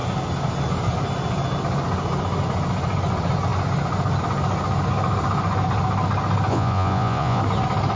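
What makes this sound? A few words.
diesel locomotive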